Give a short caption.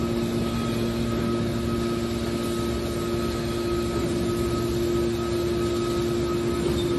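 Hydraulic scrap-metal baler's power unit running with a steady hum while its cylinders swing the press lid open.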